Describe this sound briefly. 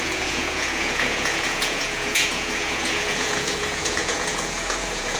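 Steady rain falling and splashing on wet paving.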